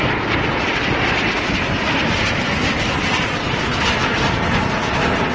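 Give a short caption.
Canadair CT-114 Tutor jets flying past overhead.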